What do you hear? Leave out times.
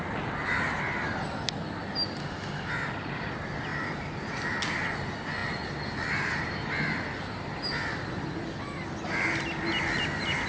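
Crows cawing repeatedly.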